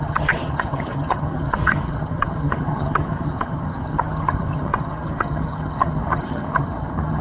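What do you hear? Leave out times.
Steady, high-pitched chorus of crickets.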